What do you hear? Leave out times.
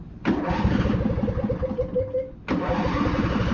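Riding lawn mower's replacement engine being started.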